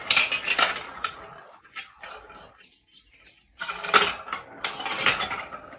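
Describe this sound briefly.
Balls rolling and clattering through a plastic block marble run: a running rattle as they spin round funnels and along tubes, broken by many sharp clicks and knocks as they drop from piece to piece.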